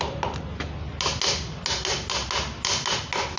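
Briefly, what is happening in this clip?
Quick, light taps of a hammer's wooden handle on a piston crown, driving the piston and its rings through a ring compressor into a cylinder bore of a Suzuki Ertiga gasoline engine block.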